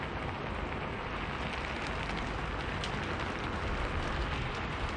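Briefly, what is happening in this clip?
Steady rainfall, with occasional sharper drops standing out.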